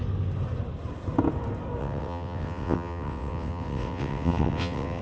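A steady low rumble with a few short sharp knocks and clicks, roughly every second and a half.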